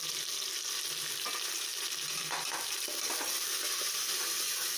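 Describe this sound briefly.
Ginger-garlic paste sizzling in hot oil with fried onions in a pressure cooker, stirred with a metal spatula that scrapes and clicks against the pot. The sizzle is steady.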